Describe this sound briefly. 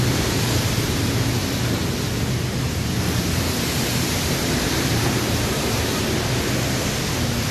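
Steady hiss of rain, with a low hum underneath.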